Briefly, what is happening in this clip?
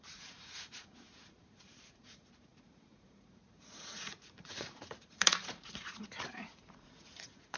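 Scissors cutting through a manila file folder.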